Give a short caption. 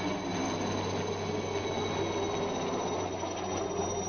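Small helicopter lifting off and flying away.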